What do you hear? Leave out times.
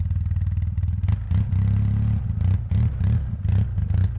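2005 Polaris Sportsman 700 EFI ATV engine running and revving up and down repeatedly while its rear wheels spin on ice under a light snow cover. The ATV cannot climb the grade because its all-wheel drive is not engaging. Clattering knocks run throughout.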